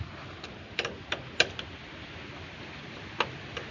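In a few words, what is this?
vehicle engine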